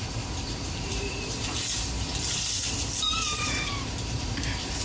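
Cat meowing: a faint short call about a second in, then one clearer meow that falls in pitch about three seconds in, with light rustling just before it.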